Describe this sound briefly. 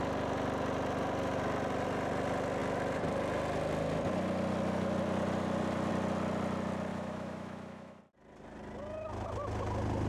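Very loud bass from high-powered car-audio subwoofers.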